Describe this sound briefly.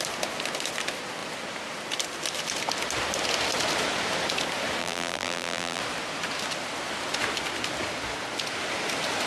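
Scratchy rubbing of a crayon over paper pressed against tree bark, a bark rubbing. It comes as a steady rasp that swells and eases in waves, dotted with many small crackling clicks.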